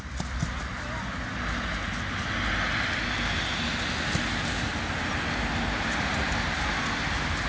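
Steady outdoor rumble and hiss, with faint, irregular footfalls of a runner's studded boots on grass.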